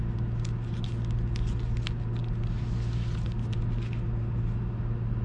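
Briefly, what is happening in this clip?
Paper and plastic packaging being handled: the folded paper user's guide rustling and crinkling and the clear plastic watch case clicking now and then, over a steady low hum.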